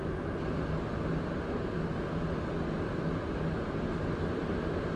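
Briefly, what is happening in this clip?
Montreal Metro MR-73 rubber-tyred train running at a steady speed through a tunnel, heard from inside the car: a steady rushing rumble with a faint low hum.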